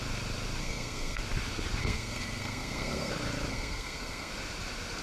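Kart cross buggy engine running at low revs, fading to a faint rumble about half a second in, with a single sharp knock about one and a half seconds in.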